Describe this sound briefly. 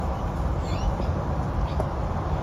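Birds chirping faintly in short, scattered calls over a steady low background rumble.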